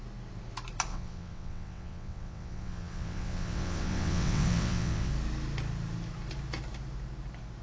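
Scattered sharp clicks of plastic connectors and parts being handled on a motherboard, over a steady low hum. In the middle, a passing engine rises and fades over about three seconds and is the loudest sound.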